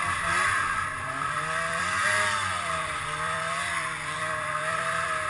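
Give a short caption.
The two-stroke twin engine of a 2002 Arctic Cat ZR 800 snowmobile running under way, heard from the rider's helmet. Its pitch rises and falls again and again as the throttle is worked, over a steady rushing noise.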